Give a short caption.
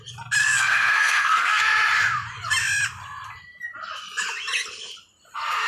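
Macaws squawking.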